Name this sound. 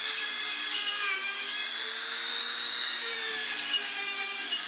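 angle grinder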